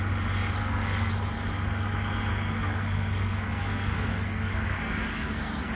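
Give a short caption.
Steady low mechanical hum over a faint hiss, with no separate events.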